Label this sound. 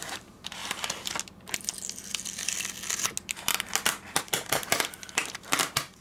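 plastic packaging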